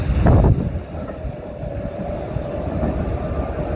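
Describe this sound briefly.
A red-and-white Kintetsu electric train running past close alongside the platform, a low rumble of wheels on rail.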